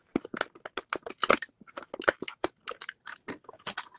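Clear plastic bag crinkling and crackling in quick irregular bursts as the miniature figures inside it are handled and pulled out by hand.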